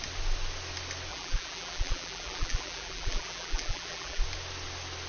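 Computer mouse buttons clicking about eight times at irregular intervals while stick-figure joints are dragged and frames are added. A steady low electrical hum runs underneath.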